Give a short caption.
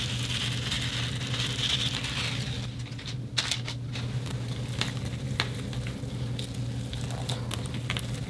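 Hands working a glossy slime with chunky chocolate-chip pieces pressed into and folded through it: many small sticky clicks, crackles and crinkling, over a steady low hum.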